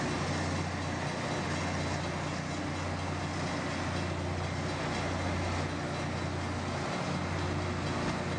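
LORAM rail grinder passing at work, its grinding stones running on the rails in a loud, steady grinding rush over a low engine drone. It is grinding worn rails back into shape.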